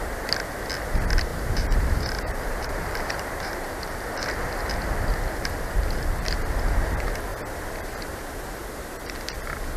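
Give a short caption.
Wind buffeting the nest-cam microphone: a low, noisy rush that swells and eases in gusts several times.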